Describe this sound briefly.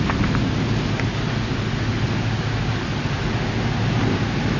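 Thunderstorm noise: a steady hiss of rain over a low, continuous rumble of thunder, with a few faint clicks.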